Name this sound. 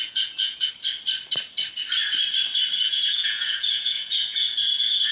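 insect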